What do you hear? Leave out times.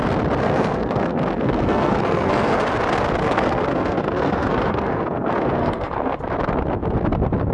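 Wind rushing over the microphone at an open car window while driving, with road and engine noise under it. The rush drops briefly a couple of times.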